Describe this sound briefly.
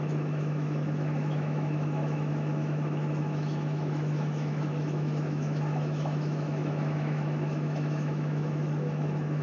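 Aquarium filter running: a steady low hum with water trickling and bubbling, and faint scattered ticks of bubbles or drips.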